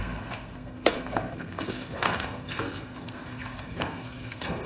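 Heavy wallpaper sample pages of a large catalogue being flipped over one after another, each with a rustling swish and a flap as it lands.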